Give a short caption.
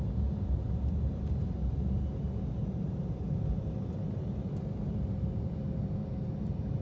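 Airliner taking off, heard from inside the cabin: the engines at takeoff power and the wheels rumbling on the runway make a loud, steady rumble.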